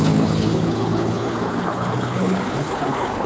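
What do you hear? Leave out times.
A car driving past.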